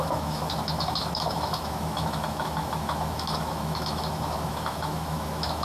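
Typing on a computer keyboard: short, irregular runs of key clicks over a low steady hum.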